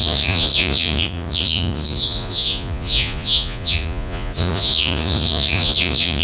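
Small songbirds chirping fast and high, each chirp sweeping downward, over a steady low hum. The birdsong breaks off sharply about two-thirds of the way through and starts over, as a looped recording does.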